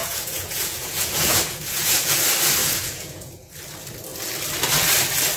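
Plastic roasting bag crinkling and rustling as a cooked chicken inside it is lifted out of an air fryer basket, with the cooking juices in the bag sloshing.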